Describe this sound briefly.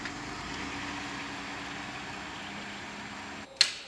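Minivan engine running with a steady low hum and hiss as the van drives off.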